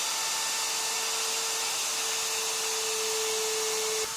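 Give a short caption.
Electric plunge router running at full speed with a steady high whine, its flush-trim bit levelling a formica laminate sheet with the plywood beneath.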